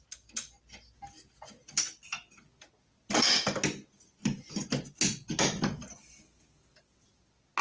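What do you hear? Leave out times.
Irregular clicks and knocks, a few sharper than the rest, as a deeper surface-mount switch box is fitted onto the wall by hand.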